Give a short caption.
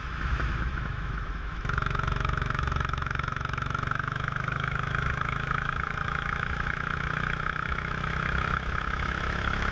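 Go-kart engine running at speed, heard from onboard the kart.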